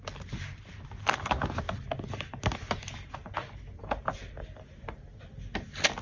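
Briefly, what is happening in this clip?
A smartphone and its box packaging being handled by hand: irregular light clicks, taps and rustles.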